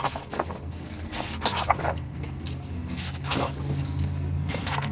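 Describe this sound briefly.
Paper pages of a softcover workbook being turned by hand, a short rustle and flap with each page, at irregular intervals.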